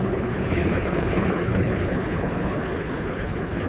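Steady low rumble of outdoor background noise with a faint hum under it.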